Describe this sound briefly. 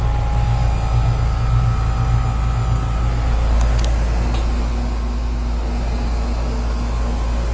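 2004 Goodman 10 SEER 3.5-ton heat pump outdoor unit running in cooling mode.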